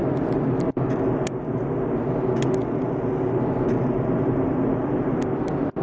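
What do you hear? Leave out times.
Steady mechanical drone of a spray booth's ventilation fan running.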